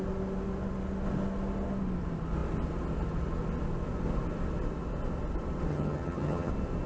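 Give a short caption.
Lotus Elise engine heard from inside the cabin, running hard at speed with heavy road and wind noise.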